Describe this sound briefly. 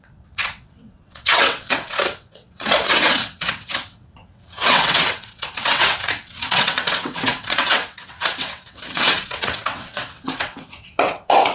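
Hands working at the top of a manual truck transmission.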